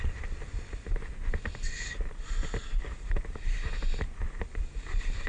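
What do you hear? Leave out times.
YOLO 4000 spinning reel being cranked, its rotor and gears whirring with many fast small clicks, over a low, uneven rumble on the microphone. The angler says the reel is acting up.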